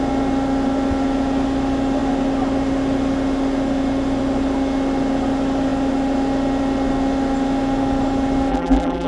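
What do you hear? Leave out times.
Steady machinery drone: one constant mid-pitched hum with fainter higher tones over a low rumble, unchanging throughout.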